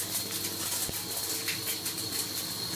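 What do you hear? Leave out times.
CNC lathe turning a metal part.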